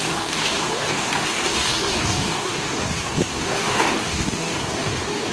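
Steady trickling and lapping of swimming-pool water, with light splashing from a child swimming.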